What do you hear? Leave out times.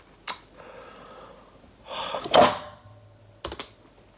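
Takis rolled tortilla chips crunched in the mouth close to the microphone.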